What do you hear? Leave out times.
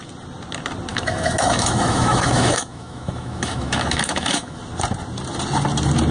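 Scattered sharp metallic clicks and clatter of a Pioneer DEH-1280MP car stereo's sheet-metal chassis being handled and worked with a screwdriver.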